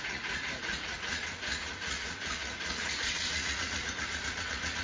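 Tafe 25 DI two-cylinder diesel tractor engine idling with an even, rhythmic pulse, a little louder from about three seconds in; it runs smoothly, which the seller's side calls a great sound.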